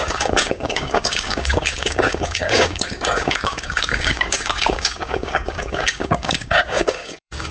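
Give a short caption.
Close-miked mukbang eating sounds: wet chewing, lip smacks and chopsticks clicking against food and bowl.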